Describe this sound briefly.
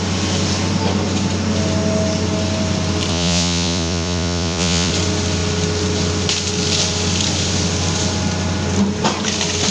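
Amphibious excavator's engine running steadily with a few held tones, while its bucket crushes brush and snaps branches.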